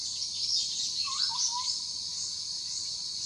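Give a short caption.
A steady, shrill insect chorus with a fast pulse runs throughout.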